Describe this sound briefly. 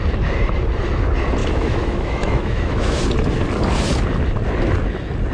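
Fast downhill mountain-bike descent heard on an action camera: steady wind buffeting the microphone over tyres running on loose dirt and gravel and the bike rattling, with a few sharper knocks from hits on the trail.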